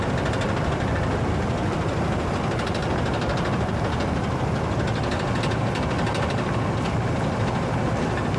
The sound of the impressive machinery that rotates and sweeps the wheel as it cuts it to coal seam.